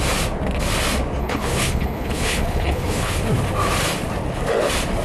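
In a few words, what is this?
broom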